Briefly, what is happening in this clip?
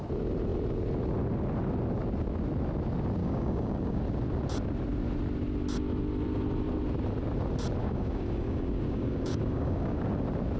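Yamaha Tenere 700's parallel-twin engine running at steady cruising revs, with wind noise on the microphone.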